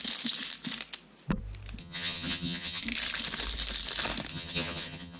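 Foil wrapper of a baseball card pack crinkling and tearing as it is pulled open by hand, with one sharp click about a second in.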